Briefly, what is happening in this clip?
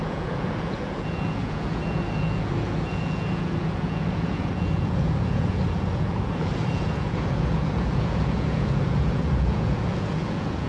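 A large cargo ship's engine heard as it passes: a steady deep rumble and hum that swells and eases.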